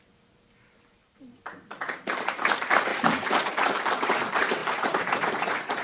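Audience applauding, starting about one and a half seconds in and fading away near the end.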